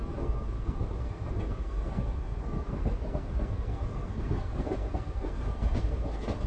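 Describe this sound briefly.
WCAM-1 electric locomotive hauling a passenger train at speed, with the steady whine of its traction motors over the rumble and clatter of wheels on the track.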